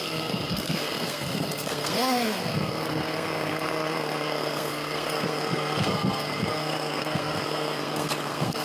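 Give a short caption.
A small motor running steadily with a humming tone.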